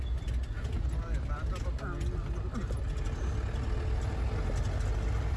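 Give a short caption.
Engine and road noise of a moving vehicle heard from inside its cabin: a steady low rumble.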